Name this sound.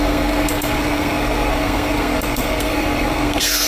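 mouse click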